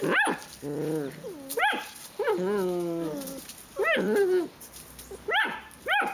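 Welsh Terrier puppies yapping, about five short high yaps, with two longer, lower, wavering calls in between.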